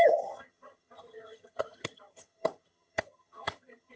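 A short loud cry, then hand claps: six sharp single claps at uneven spacing through the second half.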